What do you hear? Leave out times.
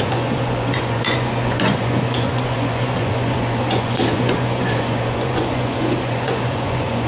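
Scattered small clicks and light metallic taps of screws and roller wheels being fitted to the Ender 3's bed carriage by hand.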